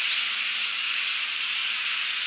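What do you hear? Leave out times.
Steady heavy rain, an even unbroken hiss.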